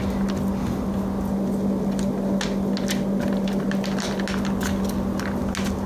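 Wooden stick stirring Bondo body filler and hardener on a glossy magazine page: soft scraping with scattered small clicks and paper crinkles. A steady low hum runs underneath.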